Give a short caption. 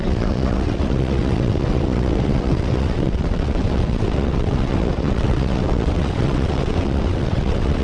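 Heavy wind rush buffeting the microphone of a Kawasaki Ninja 1000 motorcycle cruising steadily at highway speed, with engine and road noise mixed underneath. The sound holds even throughout.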